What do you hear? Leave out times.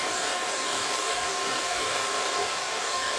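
A homemade aluminium-melting forge running with a loud, steady rushing noise and a thin high whine.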